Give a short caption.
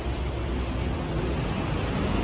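Kitagawa bench drill press running with a steady low motor hum.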